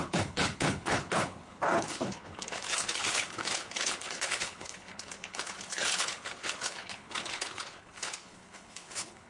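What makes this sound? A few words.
meat mallet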